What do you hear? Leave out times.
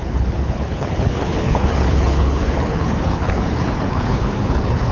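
Steady rushing noise of riding a bicycle through city streets: wind rumbling on a helmet-mounted camera's microphone, mixed with road traffic.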